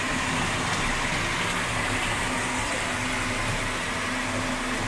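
Steady rush of water running at a kitchen sink while a backed-up drain is flushed out.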